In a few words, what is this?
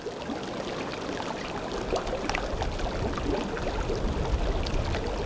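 water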